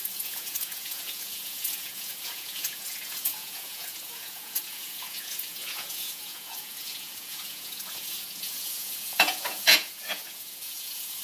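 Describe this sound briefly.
Beaten egg sizzling in a hot F4 Blue Diamond non-stick wok pan.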